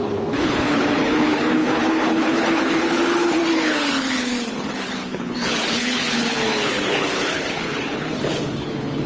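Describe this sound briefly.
Porsche 911 RSR 2.1 Turbo's turbocharged 2.1-litre flat-six racing engine accelerating hard through the gears over several passes. Its pitch climbs and drops back at each upshift.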